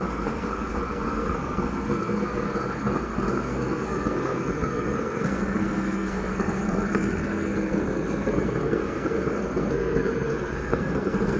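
LiuGong crawler bulldozer's diesel engine running steadily under load as the dozer pushes wet sand with its blade.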